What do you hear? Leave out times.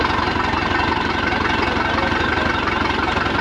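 Freshly installed V8 in a Baja sterndrive boat idling steadily, run on its trailer out of the water.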